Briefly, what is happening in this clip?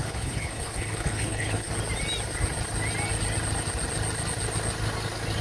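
A large mixed flock of wading birds giving many short, overlapping chirping calls, over a steady low hum.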